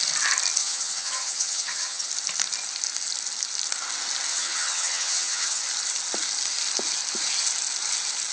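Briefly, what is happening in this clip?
Ground spice masala sizzling in hot oil in an iron kadhai as it is fried, stirred with a steel ladle that scrapes and clicks against the pan.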